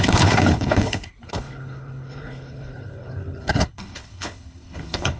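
Plastic seat side trim panel being handled and worked loose: a burst of clattering and rattling for about a second, then a sharp click about one and a half seconds in and another about three and a half seconds in, with lighter clicks and taps after.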